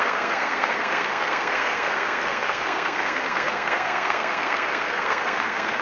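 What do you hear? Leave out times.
Theatre audience applauding steadily, a long unbroken round of clapping at the dancer's curtain call.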